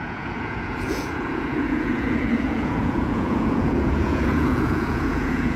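Road traffic passing close by, a vehicle's noise building steadily louder over several seconds and then easing slightly near the end.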